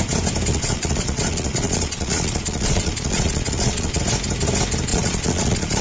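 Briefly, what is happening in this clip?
1991 Toyota 4Runner's 3VZ-E 3.0-litre V6 idling steadily and sounding horrible. The owner puts part of it down to an exhaust leak at the exhaust studs and part to a bad sound inside the engine.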